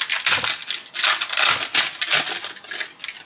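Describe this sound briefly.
Hands opening and handling a box of football trading cards: rustling and crinkling of packaging and cardboard.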